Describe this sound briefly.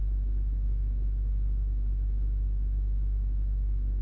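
Car engine idling, a steady low rumble heard from inside the stopped car's cabin.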